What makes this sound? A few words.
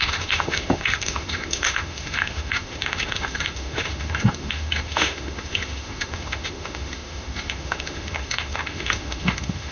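puppy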